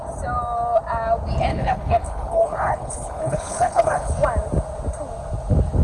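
A woman's voice, talking or singing in short phrases, over the steady low rumble of a moving car heard from inside the cabin.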